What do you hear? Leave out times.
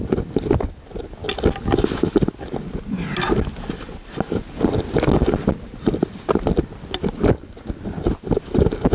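Footsteps of crampon-shod boots crunching in snow, in an uneven rhythm of sharp crunches and clicks.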